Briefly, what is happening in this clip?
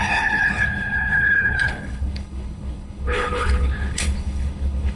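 A rooster crowing.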